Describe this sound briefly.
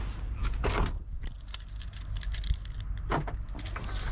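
Clattering and rustling as things are handled in a car's back seat and the car is got out of, with a few sharp knocks.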